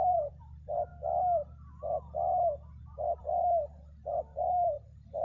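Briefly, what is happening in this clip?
Spotted doves cooing.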